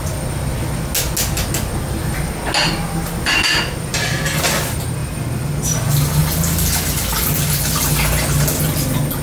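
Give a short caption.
Clinks and knocks of a stainless steel bowl and ladle being handled at a kitchen counter.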